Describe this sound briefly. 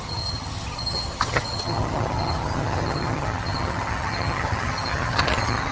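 Outdoor ambience.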